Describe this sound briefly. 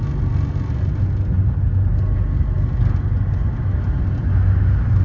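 Sengkang LRT's rubber-tyred automated light-rail train running along its track: a steady low rumble with a faint whine above it.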